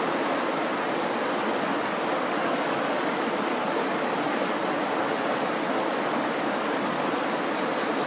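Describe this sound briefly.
Fast mountain stream rushing over rocks and through a small cascade of white water, a steady, even rush.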